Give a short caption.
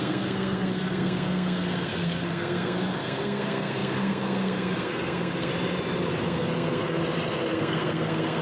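Engines of a Claas Jaguar 870 forage harvester and the Valtra T131 tractor pulling the silage trailer alongside it, running hard under load as a steady, loud drone that wavers slightly in pitch.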